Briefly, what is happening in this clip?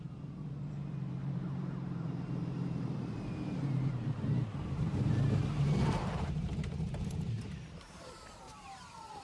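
City street traffic.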